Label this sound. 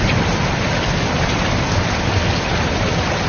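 rain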